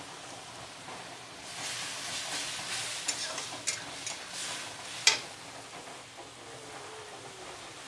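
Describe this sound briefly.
Steel spatula stirring and scraping frying onions, tomatoes and spice paste in a steel kadai, over a steady low sizzle.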